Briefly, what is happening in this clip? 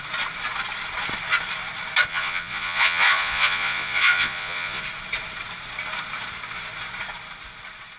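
Rattling and clicking inside the cab of a John Deere 6170R tractor pulling a disc harrow across a field, over a steady hiss, with a few sharper cracks standing out.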